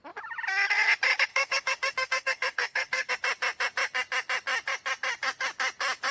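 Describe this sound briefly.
Red junglefowl hen calling.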